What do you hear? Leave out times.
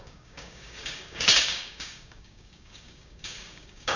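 Hand tools and a measuring staff being handled: a series of separate knocks and clacks.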